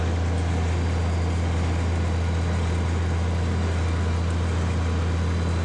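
Tractor engine running at a steady speed, heard close up from the driver's seat: a deep, even drone with no change in pitch.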